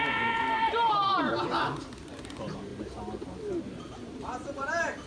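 Several people yelling long, high-pitched calls that overlap and glide up and down, calling racing pigeons down into the pole frame of a kolong pigeon race. The calls die down about one and a half seconds in, and a shorter call comes near the end.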